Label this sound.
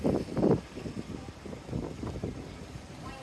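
voices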